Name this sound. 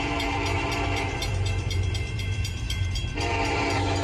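train horn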